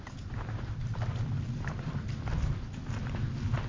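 Footsteps on a path, a few irregular steps a second, over a steady low rumble.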